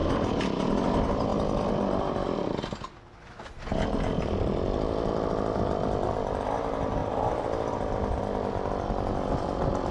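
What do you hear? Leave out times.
Leaf blower running at full power, blowing leftover sand infill off the pavers and artificial turf strips.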